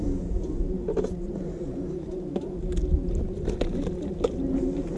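Scattered small clicks and scrapes as a knife and hands cut and pull meat from a spit-roasted whole lamb over a metal tray, against a steady low rumble.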